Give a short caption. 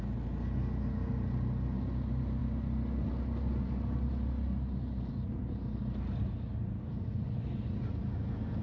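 Auto-rickshaw running steadily along a road, its engine and road rumble heard from inside the open cab.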